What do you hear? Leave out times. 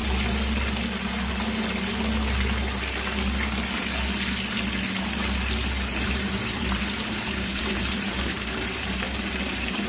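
Steady rush of water flowing below a dam.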